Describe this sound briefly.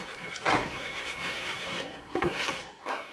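Wire whisk beating a leche flan custard mixture in a stainless steel bowl, the metal wires clinking and scraping against the bowl.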